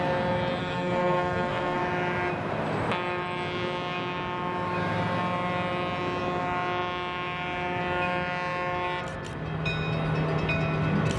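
Trackmobile railcar mover's horn sounding in long, steady blasts, with a short break about three seconds in and a change in the chord near the end, over the low steady running of its engine. A few sharp clicks come near the end.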